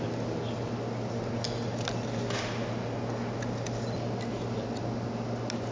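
Wooden disc-wheels rolling on a concrete floor: a steady low rumble over a constant low hum, with a few sharp clicks.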